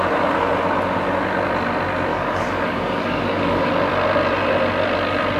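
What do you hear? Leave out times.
Low-flying military helicopters passing overhead.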